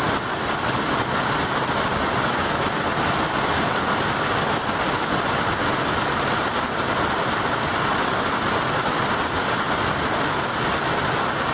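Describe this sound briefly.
Hailstorm: hail and heavy rain pelting down in a dense, unbroken rush of noise, with no gaps or single strikes standing out.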